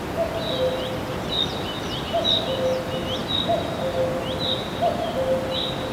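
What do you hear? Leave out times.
Dairy cows mooing.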